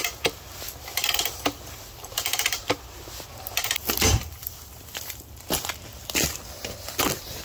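Ratchet handle of a homemade screw-cone log splitter clicking in short rapid bursts, about one burst a second, as it is cranked back and forth to drive the threaded cone into a log. A little past four seconds comes a loud knock, then a few scattered single knocks.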